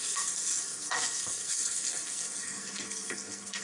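Chicken strips frying in a pan, a faint steady sizzle, with a few light clicks of a utensil against the pan.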